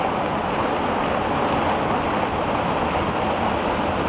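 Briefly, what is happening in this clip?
Ice pellets falling and striking the frozen ground, plants and the pellet-covered surface of a garden pond, a dense, steady hiss.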